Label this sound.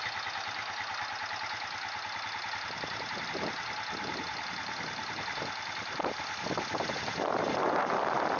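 ATV engine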